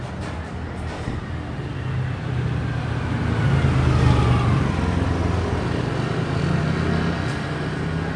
Fuzhong St 台南府中街 - A bird singing in a birdcage
A bird singing in a birdcage. 黑輪店旁鳥籠內小鳥鳴唱聲
Tainan City, Taiwan, 23 March 2014